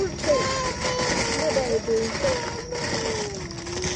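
A voice holding one long, wavering note that slowly falls in pitch, over faint outdoor background noise.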